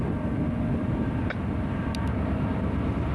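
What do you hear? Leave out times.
Steady low drone of an approaching CSX freight train's GE diesel locomotives (AC4400CW and Dash 9-40CW units) working toward the crossing.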